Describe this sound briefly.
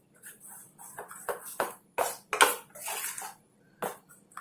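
Steel spoon beating besan (gram flour) batter in a stainless steel bowl.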